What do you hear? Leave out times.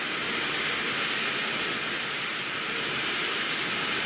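Mikron VCE800 Pro X CNC vertical machining center milling a metal block: a steady, loud, hissing whir from the spindle and cutter, dipping slightly in loudness a few times.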